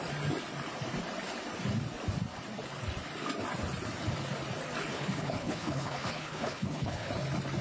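Shallow sea water washing and splashing around a person wading, a steady rush of surf noise.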